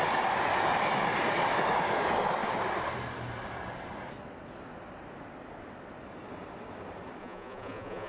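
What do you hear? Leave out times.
A run of Irish Rail GM diesel locomotives passing at speed, one after another: a low, steady engine drone with the wheels running over the rails.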